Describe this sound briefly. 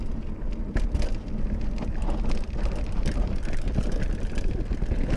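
Mountain bike riding fast down a dirt singletrack: knobby tyres crunching over dirt and loose stones, with the bike rattling and clattering over the bumps. Wind buffets the microphone throughout.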